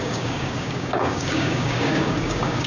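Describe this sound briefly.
Spoon stirring chicken pieces in a thick marinade in a glass bowl: wet squelching, with a few sharp clinks of the spoon against the glass.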